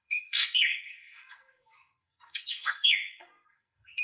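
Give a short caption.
Greater racket-tailed drongo calling over and over.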